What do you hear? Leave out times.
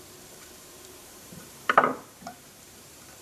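Irregular clicks, clinks and knocks of hand tools at work: screwdrivers turning and seating the screws of an actuator's motor mount, and screwdrivers being put down on a wooden bench.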